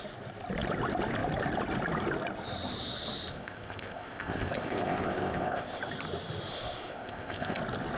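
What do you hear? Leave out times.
Scuba diver breathing through a regulator underwater.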